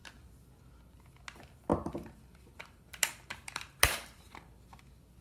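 Plastic case of a Garmin Drive 51 LM GPS being pried open by hand: a series of sharp clicks and snaps as its hidden plastic latches pop loose, the loudest snap a little after four seconds in.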